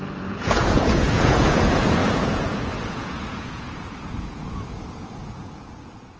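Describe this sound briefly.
The last held chords of a deep house track.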